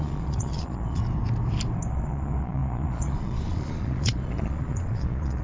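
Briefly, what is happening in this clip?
Small birds chirping with short, high chirps, scattered irregularly, over a steady low background rumble.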